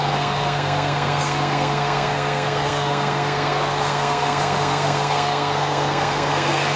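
Kitchen range hood fan running steadily: a constant hum with a few level tones over a light hiss.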